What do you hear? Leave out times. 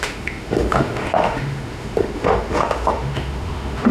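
Small cosmetics being packed into a leather handbag: irregular light clicks, rustles and soft knocks as the items go in and the bag's flap is handled.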